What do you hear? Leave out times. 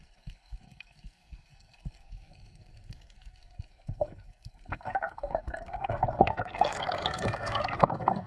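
Water heard underwater.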